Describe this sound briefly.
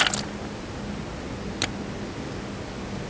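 Scattered clicks, rattles and scrapes in short clusters.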